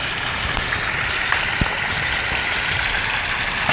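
Irrigation water trickling steadily over an earthen paddy bank into a flooded rice field, with a few faint clicks.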